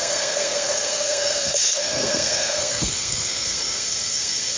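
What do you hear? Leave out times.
Vacuum suction through a thin nozzle drawing loosened carbon and cleaning foam out of an engine's intake port. It makes a loud steady hissing rush with a steady whistle-like tone through most of it and several brief louder surges.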